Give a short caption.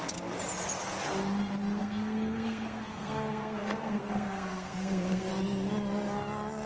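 A performance car's engine revving hard, its pitch climbing and falling, while the tyres squeal as the car slides on tarmac.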